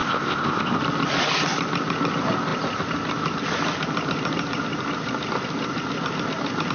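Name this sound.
Stirling engine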